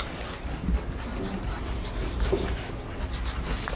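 Pencils writing on exercise-book paper: a quiet, scratchy rustle of graphite on paper with small taps.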